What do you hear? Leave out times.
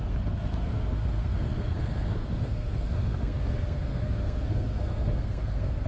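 BMW R1250GS Adventure's boxer-twin engine running under way.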